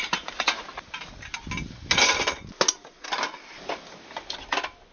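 Irregular clicks and clanks of camp cooking gear being handled and set up.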